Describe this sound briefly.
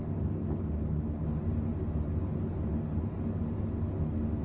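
BAe Jetstream 32's Garrett TPE331 turboprop engines and propellers running steadily at taxi power, heard from inside the cabin as a steady drone with several held tones.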